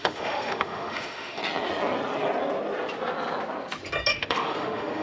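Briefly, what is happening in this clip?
A few light metallic clinks and knocks.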